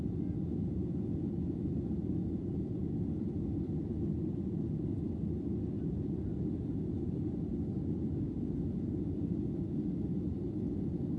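Steady low roar of a Boeing 737-800's CFM56 jet engines and the rushing air, heard inside the passenger cabin during the climb after takeoff.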